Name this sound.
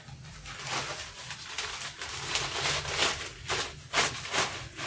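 plastic bag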